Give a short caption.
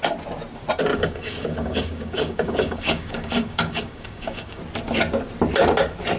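Handling knocks as the coffee grinder's metal-and-wood box body is turned over and set down on a wooden bench.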